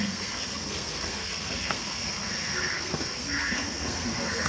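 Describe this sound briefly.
Outdoor garden ambience.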